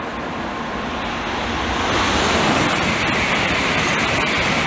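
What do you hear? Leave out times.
N700-series Shinkansen train pulling into a station platform and slowing.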